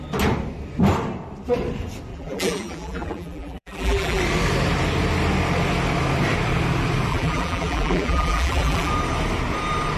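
A few knocks and voices, then, after a cut, forklift engines run steadily and loudly. Short, faint beeps repeat from about the middle onward, like a reversing alarm.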